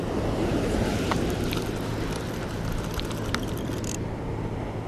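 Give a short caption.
Wind buffeting the microphone over breaking surf, with scattered faint ticks from a spinning reel as its handle is cranked to retrieve a cast lure.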